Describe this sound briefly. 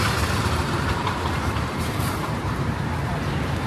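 Street traffic.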